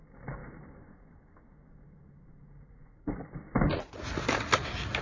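Skateboard rolling on stone tiles, then a cluster of sharp clacks as the board is popped and landed, the loudest a little under four seconds in.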